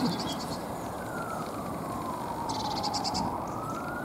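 Emergency-vehicle siren on a slow wail, its pitch sliding down and back up once over several seconds, above a steady background hiss. Two short runs of rapid high ticking come near the start and about three seconds in.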